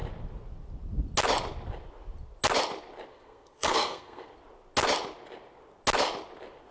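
Six .45 ACP shots from a Glock 36 subcompact pistol, fired about one a second, each a sharp crack with a short fading echo. The sixth shot empties the magazine.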